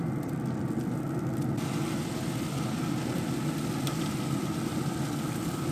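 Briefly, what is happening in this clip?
Steady mechanical running noise at an even pace, strongest in the low range.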